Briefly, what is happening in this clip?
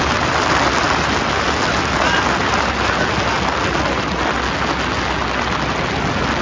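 Donzi 18 speedboat with a NASCAR V8 running at speed on plane: a steady rush of engine, water and wind noise.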